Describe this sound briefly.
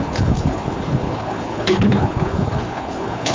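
Electric fan running steadily, with scattered small clicks and knocks of handling.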